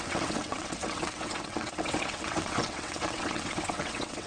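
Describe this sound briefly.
Batter-coated chicken gizzards deep-frying in hot oil: a noisy, steady crackle and sizzle of many small pops.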